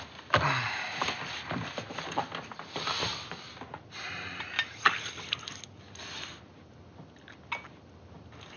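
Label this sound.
hand washing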